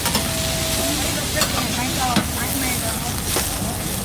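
Yakisoba noodles and vegetables sizzling on a hot flat griddle while metal spatulas scrape and toss them. Several sharp spatula clacks against the griddle plate sound over the steady sizzle, the loudest about two and a half seconds in.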